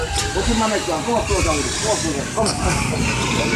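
A pig on a rope grunting repeatedly, a string of short grunts a few per second.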